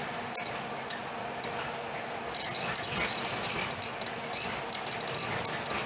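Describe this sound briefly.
Cabin noise of a Scania K320UB city bus cruising at road speed: a steady drone from the five-cylinder diesel and driveline.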